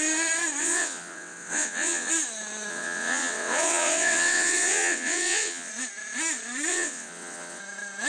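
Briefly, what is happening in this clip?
Nitro RC buggy's small two-stroke glow-fuel engine, revved up and down over and over as it is driven.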